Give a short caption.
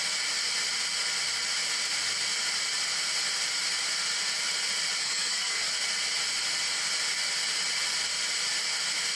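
1977 Kriesler 660/55 analogue television giving out a steady white-noise hiss of static from its speakers. The set has no signal because the analogue Channel 7 transmission has been switched off.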